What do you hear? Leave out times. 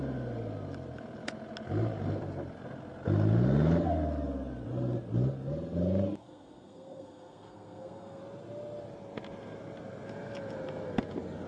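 Off-road jeep's engine revving hard in repeated bursts as it climbs a steep dirt track, the pitch rising and falling with each burst.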